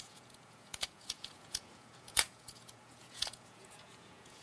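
Light, scattered clicks and taps of a MacBook Air logic board and small tools being handled as the board is lifted out of its aluminium case, about seven in all, the loudest about two and a half seconds in.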